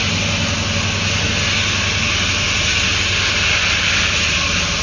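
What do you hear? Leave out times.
Steady workshop background noise: an even hiss over a low hum.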